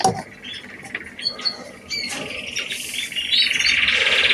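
Caged canaries chirping, with one sharp knock just after the start; from about two seconds in a canary sings a long, fast trill that grows louder.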